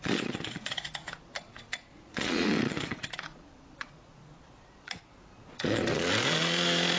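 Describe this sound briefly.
Husqvarna 272XP two-stroke chainsaw being pull-started: a few short pulls of the recoil starter cord.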